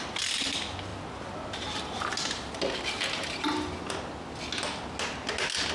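Hand ratchet wrench clicking in short, irregular spells, with a few metallic knocks, as a starter mounting bolt is undone.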